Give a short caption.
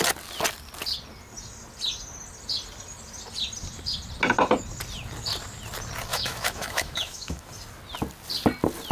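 Wire whisk working thick, crumbly dough in an enamel bowl: many short scrapes and clicks of the wires against the bowl, with two louder knocks.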